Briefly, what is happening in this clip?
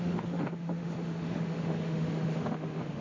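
Ferrari engine heard from inside the cabin while driving, its note mostly holding steady with a few brief dips.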